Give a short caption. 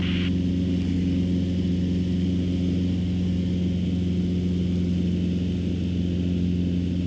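Cessna 150's four-cylinder Continental O-200 engine and propeller droning steadily, heard inside the cabin.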